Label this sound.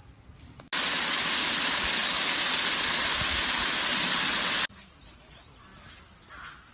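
water spillway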